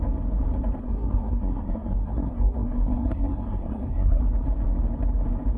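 Steady rumble of bicycle tyres rolling over a gravel path, mixed with wind buffeting a camera mounted on the moving bike.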